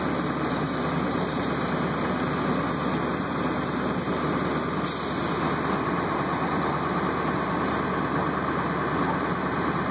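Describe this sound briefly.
Fire engine's engine running steadily while it pumps water to a hose line, a continuous even noise with no breaks.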